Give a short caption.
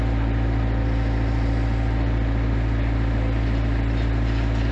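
Bobcat 753 skid steer's diesel engine running steadily.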